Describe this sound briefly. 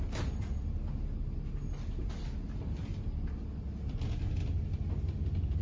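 Low, steady rumble of a moving bus heard from inside the cabin, with a few knocks and rattles.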